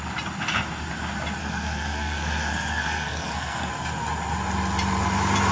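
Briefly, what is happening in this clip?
A motor vehicle driving past on the road.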